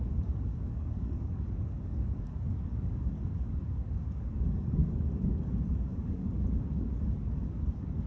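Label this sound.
thunder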